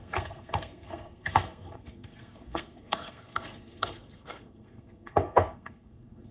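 A spoon stirring chopped salad in a plastic bowl: soft scrapes and taps about twice a second, then two louder knocks about five and a half seconds in.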